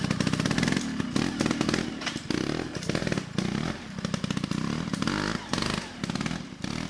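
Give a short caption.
Trial motorcycle engine being blipped and revved in repeated short bursts, the pitch rising and falling as the bike is ridden through a section.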